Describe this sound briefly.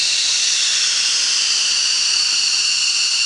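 Steady high-pitched whine of F-15C Eagle jet engines running on the ground, several pure tones over a hiss.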